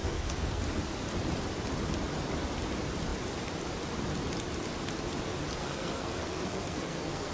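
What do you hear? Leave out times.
Steady rain falling.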